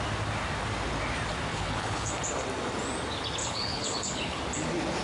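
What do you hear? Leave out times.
Outdoor ambience.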